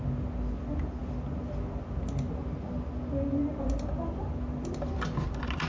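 Computer keyboard being typed on: a few isolated key clicks, then a quick run of keystrokes starting a little after halfway through. A low steady hum lies underneath.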